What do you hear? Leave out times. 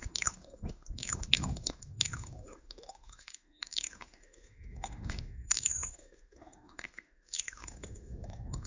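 ASMR mouth sounds made right at the microphone: a dense, irregular run of wet lip and tongue clicks and smacks.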